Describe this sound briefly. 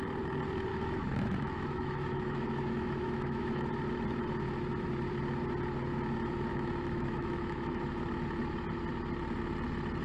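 V-twin cruiser motorcycle engine running at a steady cruising speed, heard from the rider's seat with wind and road noise.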